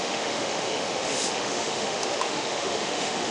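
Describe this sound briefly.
Steady, even outdoor background hiss with a few faint brief clicks.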